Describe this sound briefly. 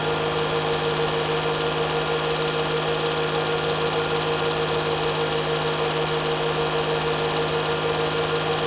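Steady faint electrical hum of two unchanging tones, a low one and a stronger higher one, over light hiss: the only sound on a silent 8mm film transfer.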